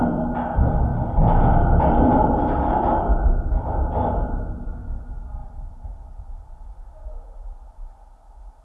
The Masterpiece, Bentonville, Arkansas, USA - The Masterpiece
Geophone recording from the underside of The Masterpiece, a ridable work of art, that has been incorporated into a mountain bike trail in the Slaughter Pen network of trails. Bikes catch big air on this metal structure and then land hard.
Benton County, Arkansas, United States, 7 October 2021